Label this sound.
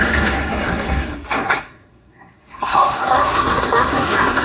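pouring tea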